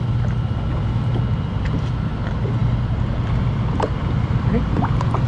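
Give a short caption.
Sea-Doo Fish Pro personal watercraft idling with a steady low hum, water lapping around the hull and a few faint clicks.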